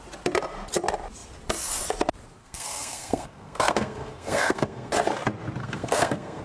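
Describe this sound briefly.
Close-up handling of plastic bottles, packets and storage bins being set into place on shelves: a quick run of clicks, taps and knocks, with rustling and scraping in between.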